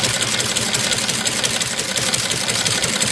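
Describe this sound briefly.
Two-axis brush tufting machine running, its tufting head driving tufts of bristles into a wooden brush block with a rapid, steady mechanical clatter.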